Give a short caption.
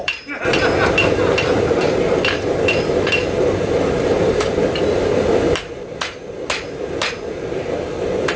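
Blacksmith's hand hammer striking a hot bar held in tongs on an anvil.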